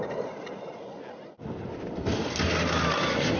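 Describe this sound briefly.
Electric off-road race car with twin 9-inch DC motors, nearly silent itself, driving hard over desert dirt: tyres crunching and spraying gravel, with cracks and rattles from the chassis and suspension.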